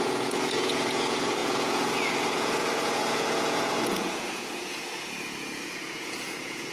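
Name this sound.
vehicle engine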